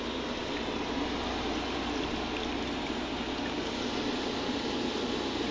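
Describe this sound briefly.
Homemade fog tornado machine running: the fan runs steadily over a churning, bubbling sound from its water-filled fog dish.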